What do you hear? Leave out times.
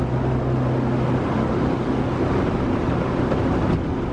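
Jet boat engine running steadily at speed, heard from inside the boat's cabin.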